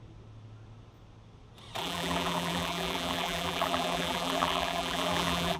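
Red cordless power driver running steadily on a snowblower wheel bolt, starting about two seconds in and stopping abruptly after about four seconds.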